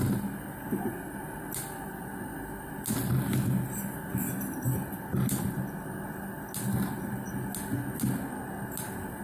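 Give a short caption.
Small fly-tying scissors snipping chamois fur off a caddis fly's body.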